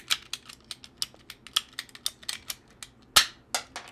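Handheld ratcheting PEX tubing cutter being squeezed through red PEX tubing: rapid plastic clicks, about five a second, then one loud snap about three and a half seconds in as the blade cuts through the tube.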